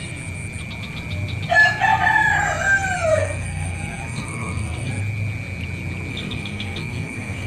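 A rooster crowing loudly about one and a half seconds in, the call dropping in pitch at its end. A second, fainter crow starts near the end.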